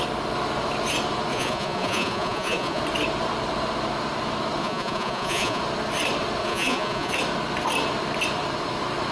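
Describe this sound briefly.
Hand pull scraper scraping dried glue off a glued-up hardwood cutting board, in a series of short strokes that come in two bunches.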